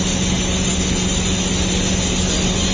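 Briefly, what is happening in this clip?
Steady drone of a waiting DEMU's idling diesel engine, a constant low hum that does not change.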